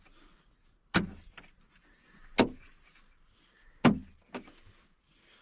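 A pickaxe striking a hard, stony earth floor, five sharp blows about one every second and a half, with a few smaller knocks of loosened dirt and stones in between.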